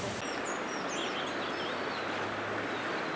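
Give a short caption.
Forest ambience: a steady rushing background noise with many brief, faint bird chirps and whistles from several birds.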